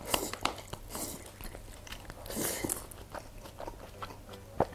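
Close-miked eating of spicy noodles from a glass bowl: slurping and chewing, with a utensil clicking against the glass. Two louder slurps come about a third of a second in and near three seconds, and there is one sharp tap near the end.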